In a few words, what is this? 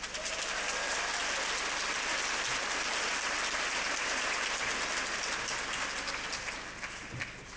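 applause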